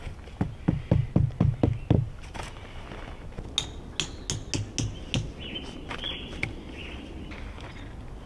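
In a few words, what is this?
knocking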